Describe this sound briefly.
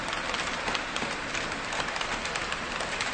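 Model railway freight wagons rolling along the track.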